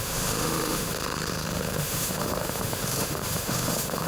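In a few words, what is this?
cat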